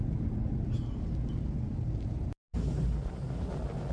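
Steady low rumble of a tour boat under way, its engine drone mixed with wind buffeting the microphone, broken by a split-second gap about two and a half seconds in.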